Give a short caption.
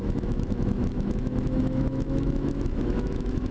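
Porsche 996 Carrera 2's flat-six engine at track speed, heard from inside the cabin.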